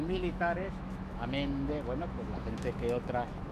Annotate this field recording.
Pacífico Puente Abierto - Transecto - Calle Caridad